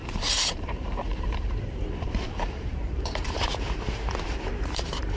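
Handling noise from a handheld camera being turned around: scattered scrapes and clicks over a steady low rumble on the microphone, with a short rushing noise about half a second in.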